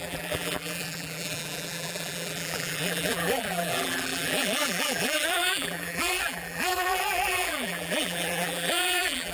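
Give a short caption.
Nitro engine (LRP ZR.30) of a Team Associated RC8 1/8-scale buggy, geared with an 18-tooth clutch bell.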